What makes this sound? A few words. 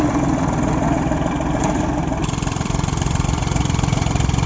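tractor engine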